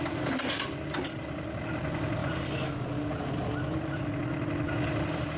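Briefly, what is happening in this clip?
Tracked excavator's diesel engine running steadily, with a few sharp knocks.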